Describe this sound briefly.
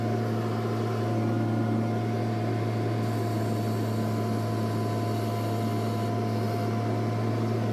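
New Holland LX985 skid steer's diesel engine running steadily at high throttle with a whine above the engine note.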